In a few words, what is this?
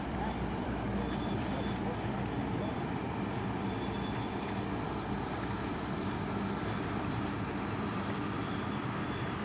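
tugboat engine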